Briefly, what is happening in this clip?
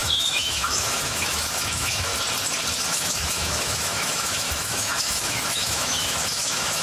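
Steady rushing noise like gushing water, the sound score of a stage dance piece.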